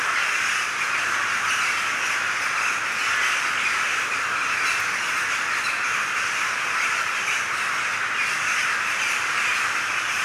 Park Sismigiu, Bucharest - Crows in the park at the end of the afternoon
Hundreds of crows screaming in the park Sismigiu at the end of the afternoon.
Some background noise from the city, sirens sometimes and some people walking around sometimes in the park.